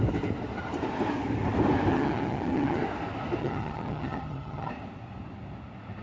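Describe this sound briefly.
An electric commuter train on the Joban Line runs past close by, with wheels clicking over the rail joints and a steady whine from the train.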